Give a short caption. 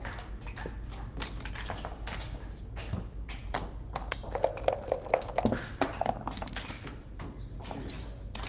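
Backgammon checkers and dice clicking on the board: a run of sharp taps as checkers are moved and dice are rolled.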